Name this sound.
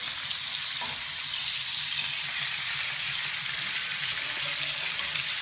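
frying fish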